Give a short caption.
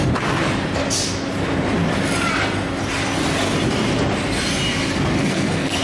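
Square ceiling diffuser assembly line running: a steady machine hum under a constant clatter of the chain conveyor and metal parts, with frequent short clanks and occasional high squeaks.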